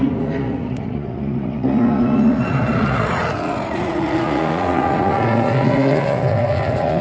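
Several sports cars' engines running hard at high revs on a race track, their pitches overlapping; one car passes close about two and a half seconds in, its engine note rising and then falling as it goes by.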